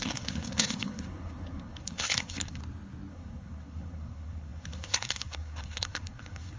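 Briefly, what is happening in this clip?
Thin plastic bag crinkling in the hand in irregular short bursts as it is handled, with a set of dice inside.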